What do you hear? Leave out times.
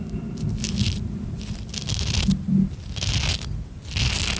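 Straight razor scraped in short strokes close to the microphone in a mock shave. The strokes come in quick irregular runs, with brief pauses between the runs.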